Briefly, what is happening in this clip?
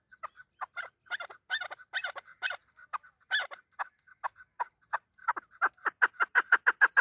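Chukar partridge calling: long runs of rapid, repeated chattering notes.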